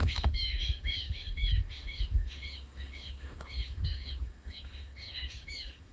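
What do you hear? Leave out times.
Birds calling.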